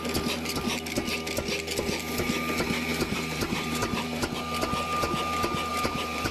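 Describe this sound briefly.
Old stationary oil diesel engine running steadily with a regular fast knocking beat, driving a belt-driven wheat grinding mill that runs along with it.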